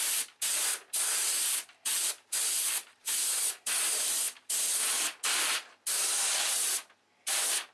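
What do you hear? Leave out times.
Airbrush spraying a coat of blue paint: a loud, even hiss broken by many short gaps where the trigger is let off.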